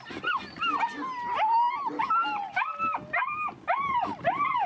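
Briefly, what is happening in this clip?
Puppy whining and yelping over and over.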